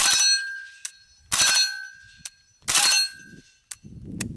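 Three short bursts of fire from a suppressed HK MP5-type submachine gun, about a second and a half apart, each followed by a metallic ringing that hangs on briefly.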